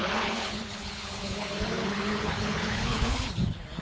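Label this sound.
drone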